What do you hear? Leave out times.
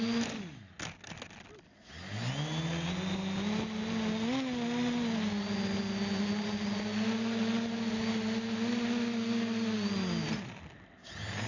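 Electric motors and propellers of a radio-controlled quadcopter, heard through the camera mounted on it: a steady, wavering whine of several tones.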